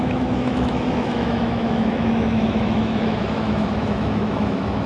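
A distant engine drones steadily over an even hiss, its low hum sinking slowly in pitch as it passes.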